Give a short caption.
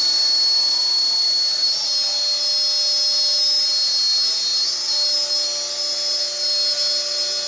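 Holztek R1325-3BF three-spindle CNC nesting router cutting and drilling an industrial wood panel, its spindles whining at steady pitches over the noise of the cut.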